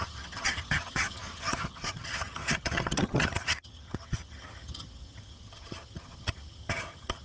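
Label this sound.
tire squeal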